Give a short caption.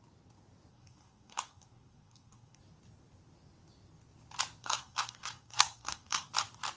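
Plastic Rubik's Cube being solved by hand.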